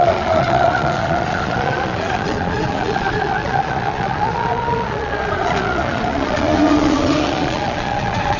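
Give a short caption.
A radio-controlled speedboat's motor whines at a high pitch as the boat runs fast across the water, the pitch rising and falling with the throttle.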